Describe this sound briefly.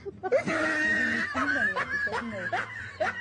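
Hearty laughter.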